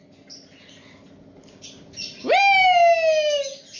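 Alexandrine parakeet giving one loud, drawn-out call about two and a half seconds in, rising sharply then sliding slowly down in pitch for about a second; a few faint small chirps come before it.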